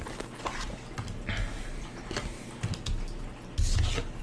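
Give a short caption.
Tarot cards being handled, drawn and laid down: scattered soft clicks and taps.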